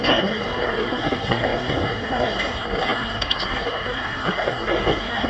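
Underwater pool ambience heard through a submerged camera: a steady rushing, gurgling wash of water with a few faint clicks.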